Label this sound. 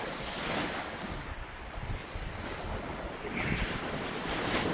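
ocean waves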